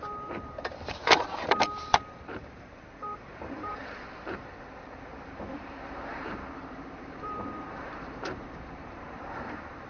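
Car driving, with steady road noise inside the vehicle. A few sharp knocks and rattles come about one to two seconds in, and short high beeps sound now and then.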